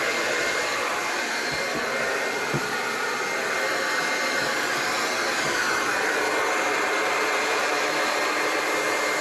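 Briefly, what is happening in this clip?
Handheld hair dryer running steadily, a rushing blow of air with a faint steady high whine, as it blows wet acrylic paint puddles across a canvas. The level rises and dips a little as the dryer is moved.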